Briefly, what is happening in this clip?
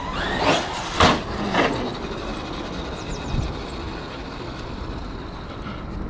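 Traxxas X-Maxx electric RC monster truck's brushless motor whining in short throttle bursts.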